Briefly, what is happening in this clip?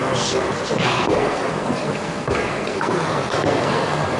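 Table tennis ball knocking a few times at uneven intervals on bat, table and floor, over a steady murmur of voices in the hall.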